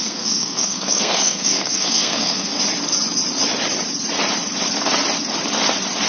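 A steady high-pitched insect chorus, with soft rustling of bitter gourd leaves and dry straw mulch as the vines are parted by hand.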